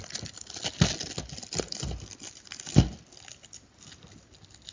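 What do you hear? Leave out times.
Clear cellophane shrink-wrap being torn and peeled off a plastic DVD case, crinkling with irregular crackles and a few sharper snaps.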